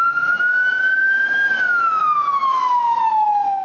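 Fire truck siren sounding one long wail: the pitch climbs for about the first two seconds, then falls slowly.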